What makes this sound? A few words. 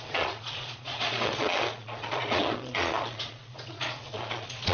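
dog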